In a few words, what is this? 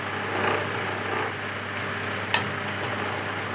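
wood lathe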